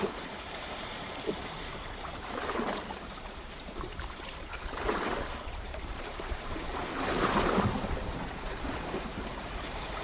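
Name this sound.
sea waves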